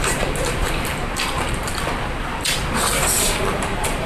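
Wet chewing and lip smacks of a person eating, irregular short clicks and squishes, with a few louder smacks in the second half.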